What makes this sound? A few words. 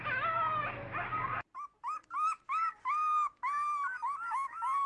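puppy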